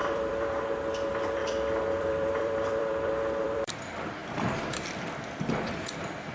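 Pellet-making factory machinery running: a steady hum with a constant tone, which cuts off suddenly a little under four seconds in. Irregular sharp clicks and knocks of machines working follow.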